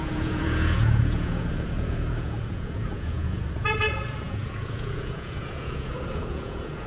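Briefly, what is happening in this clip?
Road traffic rumbling.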